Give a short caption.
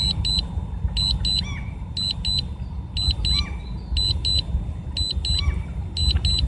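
Drone remote controller sounding its return-to-home alert.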